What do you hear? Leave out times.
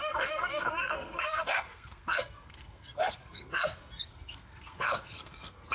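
Dogs barking and yelping.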